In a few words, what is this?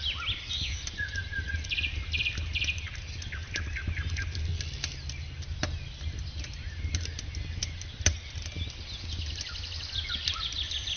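campfire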